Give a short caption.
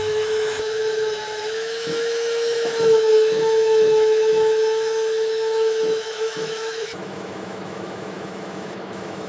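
A handheld power tool's electric motor running with a steady high whine that wavers slightly in pitch as it works the wood.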